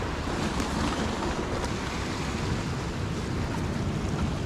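Sea surf washing and breaking over rocks, a steady rushing noise, with wind buffeting the microphone.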